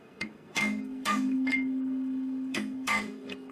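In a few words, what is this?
hammer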